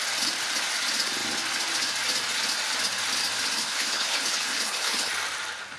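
Corded electric hand blender with a whisk attachment running steadily in a metal bowl, beating egg whites toward stiff peaks; the motor cuts off near the end.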